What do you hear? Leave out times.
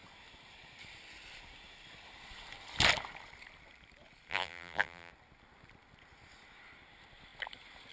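Seawater from breaking surf splashing and sloshing against a camera held at the waterline: a steady wash broken by sharp, irregular splashes.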